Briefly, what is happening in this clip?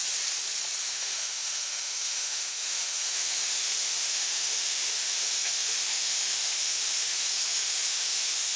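Railcar-mounted ballast plow dragging its steel blade through crushed-stone ballast as the car rolls along the track, a steady hiss of scraping stone over the railcar's wheels on the rails.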